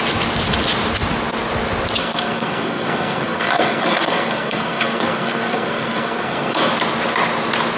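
Hand screwdriver turning screws into a metal computer case: scattered faint clicks and ticks, a small cluster about three and a half seconds in and a sharper single click about six and a half seconds in.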